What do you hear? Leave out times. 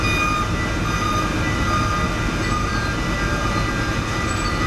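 Container truck engine running steadily.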